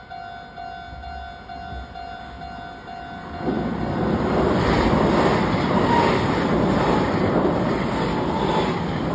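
A level crossing warning bell rings in steady pulses about twice a second. About three and a half seconds in, an electric express train comes in loud and rumbles and clatters across a steel girder bridge, drowning out the bell.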